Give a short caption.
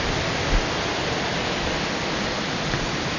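Steady, even rushing hiss of outdoor ambience that turns brighter a moment in.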